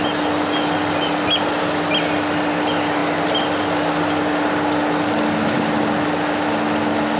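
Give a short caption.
A cruise ship's steady low hum carrying across the water under a steady outdoor hiss.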